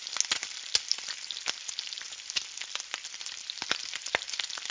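Bacon frying on a flat-top griddle: a steady sizzle with frequent sharp pops and crackles.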